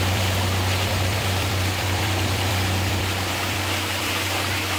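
Boat motor running with a steady low hum, water rushing past the hull as a constant hiss.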